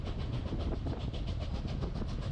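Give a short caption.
Reading and Northern excursion train rolling steadily along the track, its wheels clacking over the rails.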